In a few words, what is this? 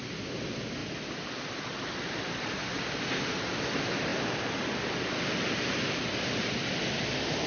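ocean waves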